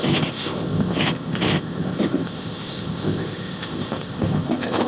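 Marina pump-out station's suction pump running with a steady low hum, with short hissing bursts of air and liquid drawn through the pump-out hose now and then.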